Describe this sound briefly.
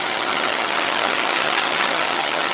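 Small waves breaking and washing up a sandy beach: a steady hiss and wash of surf.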